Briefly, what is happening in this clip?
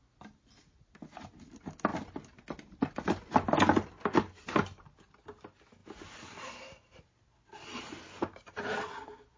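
Small wooden drawers of a watchmaker's tool chest being slid open and shut one after another, wood scraping on wood with an occasional sharper knock.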